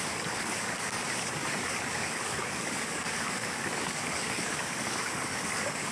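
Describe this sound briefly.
Steady hiss of water moving around a kayak on a river.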